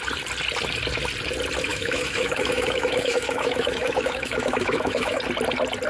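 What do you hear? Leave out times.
Green coolant pouring from a plastic jug into a spill-free funnel on the radiator filler, the stream splashing into the funnel.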